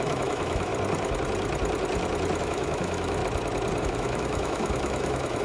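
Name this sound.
sewing machine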